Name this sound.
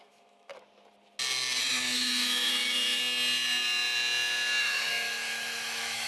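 grinder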